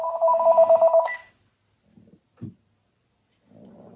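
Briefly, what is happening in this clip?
A phone ringing.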